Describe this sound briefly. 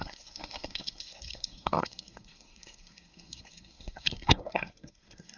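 Underwater clicks and crackles as scissors snip the venomous spines off a speared lionfish.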